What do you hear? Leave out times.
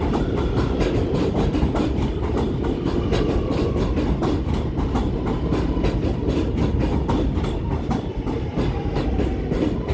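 Kawasaki R211A subway train coming in on elevated track and rolling past into the station.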